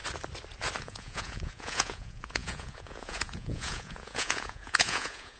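Footsteps of a person walking through shallow snow over brush on the forest floor: irregular crunching steps, about two a second.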